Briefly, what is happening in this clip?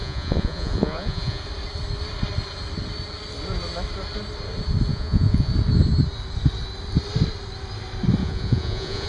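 A hovering quadrotor's motors and propellers make a steady tone that wavers slightly in pitch as it holds altitude.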